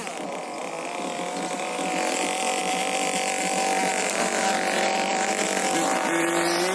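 Two-stroke chainsaw engine winding down from a rev, then running at a steady speed; about five and a half seconds in, its note drops lower and climbs slowly.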